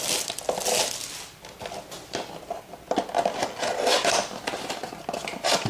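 Trading cards and cardboard packaging being handled: crinkling and rustling in bursts, with a few sharp taps, the loudest about four seconds in.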